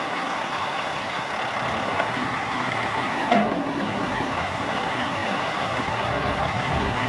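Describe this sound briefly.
A 2007 Sterling LT9500 dump truck's Caterpillar C11 diesel engine runs steadily while the dump body is lowered.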